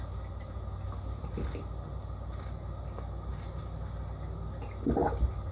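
A man gulping down a glass of tea in one go, with faint swallowing sounds, then a short vocal sound about five seconds in after finishing it.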